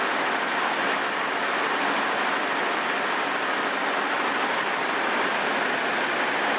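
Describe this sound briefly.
Steady, loud rushing noise of running machinery, even throughout with no rhythm or change in pitch.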